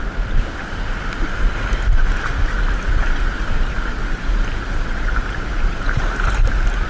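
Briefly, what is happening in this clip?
Muffled sloshing of surf around a GoPro in its waterproof housing held at water level, with scattered low knocks of water against the case.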